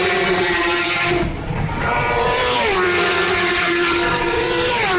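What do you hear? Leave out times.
Racing superbikes passing at full speed one after another, loud, each engine note falling in pitch as the bike goes by.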